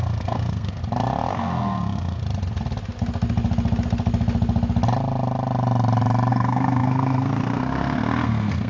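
A sport ATV's engine revved in short blips, then running more steadily. About four and a half seconds in it accelerates hard as the quad pulls away, the engine note climbing and then easing off.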